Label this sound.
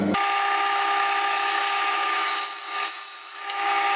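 drill press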